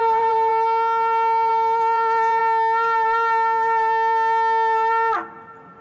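A narsingha, a long S-curved metal horn, blown in one long, loud, steady note that drops in pitch and cuts off about five seconds in.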